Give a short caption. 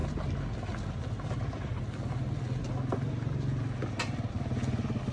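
Older-model Land Cruiser's engine running steadily as it drives along a rough mountain track, with a few sharp knocks and rattles from the vehicle.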